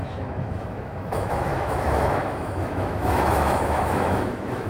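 Toronto Rocket subway train heard from inside the car as it pulls out of a station and gathers speed: a steady rumble of wheels on rail that swells and grows brighter from about a second in, as the train enters the tunnel.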